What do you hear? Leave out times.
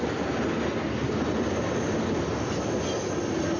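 Freight train rolling past, steel wheels squealing and clicking over the rails.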